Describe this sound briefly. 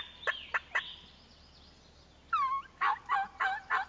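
Hen turkey calling imitated on a turkey call: several runs of rapid, loud yelps.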